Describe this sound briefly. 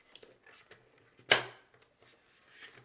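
Plastic earmuff arms snapping into the side slots of a plastic hard-hat helmet.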